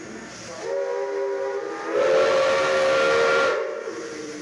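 Er-class steam locomotive's whistle blowing two blasts, a short one about a second in and then a longer, louder one, over hissing steam: the signal for the train's departure.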